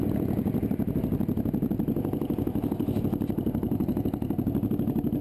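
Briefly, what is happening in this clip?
Kawasaki Ninja 250R's parallel-twin engine running at low, steady revs through a nearly straight-piped DanMoto exhaust, a loud, rapid throb with no revving.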